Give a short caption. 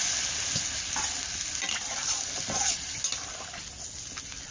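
Water poured into a hot kadai of pumpkin and potato curry sizzling.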